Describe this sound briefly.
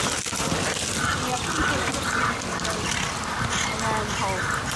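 Ridden horse cantering on a dirt arena.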